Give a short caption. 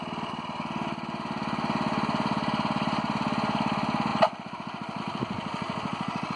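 Small engine of a walk-behind power weeder running steadily while tilling soil.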